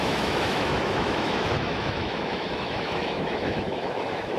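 Water pouring over a small concrete weir into a shallow wash, making a steady, even rushing.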